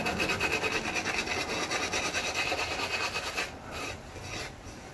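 Badger-hair shaving brush scrubbing lather over stubble in fast, even strokes: a soft rhythmic bristle rubbing that falls away after about three and a half seconds.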